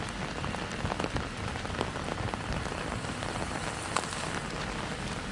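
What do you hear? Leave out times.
Steady light rain, with many small drops tapping on an umbrella and the wet pavement.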